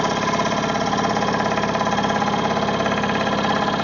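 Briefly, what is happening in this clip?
Scroll saw running steadily.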